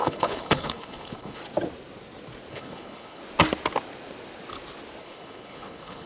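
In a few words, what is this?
axe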